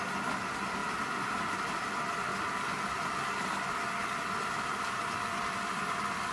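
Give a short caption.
Household vegetable chopper's 400-watt electric motor running steadily while it chops eggplant.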